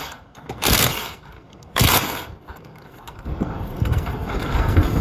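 Three sharp plastic knocks about a second apart, then quieter handling noise: a plastic hubcap-style wheel cover being handled.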